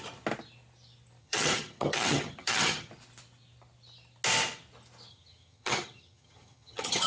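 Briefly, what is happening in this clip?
Hammer blows on a riveted steel cutter section of a Ford 515 sickle bar mower knife, shearing off the section's rivets.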